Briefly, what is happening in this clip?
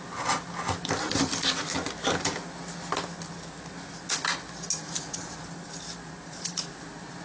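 Craft knife blade cutting and scraping through small paper pieces on a cutting mat.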